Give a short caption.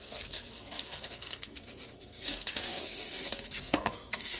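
Utility knife cutting through corrugated cardboard on a tabletop: a long, rasping scrape in several long strokes with brief pauses between them.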